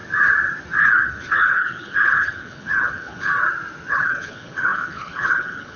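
A bird calling faintly in an even series, about ten calls a little under two a second, each call short and rough.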